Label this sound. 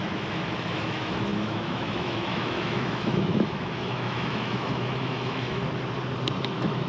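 wind noise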